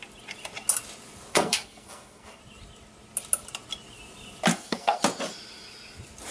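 Hand wrench clinking against a cable's adjusting nut and metal bracket as the cables are worked loose: a series of sharp metallic clicks and clinks, with a quick cluster of them about four and a half seconds in.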